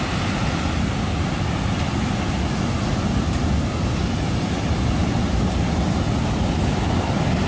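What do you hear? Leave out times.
Rough surf breaking and washing up a sandy beach, with wind rumbling on the microphone.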